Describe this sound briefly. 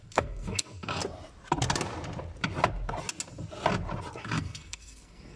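Plastic dashboard trim of a Renault Twingo being handled and worked by hand, giving irregular clicks, knocks and scraping.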